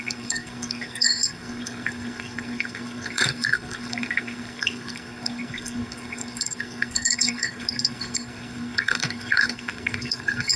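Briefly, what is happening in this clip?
A cat crunching dry kibble from a ceramic saucer.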